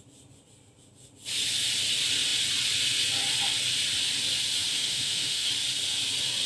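A steady hiss that starts abruptly about a second in and stops sharply at the end.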